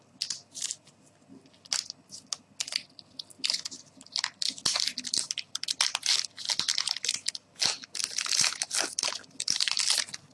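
Clear plastic wrapper crinkling and crackling as a phone battery is worked out of it by hand: scattered crackles at first, much busier from about four seconds in.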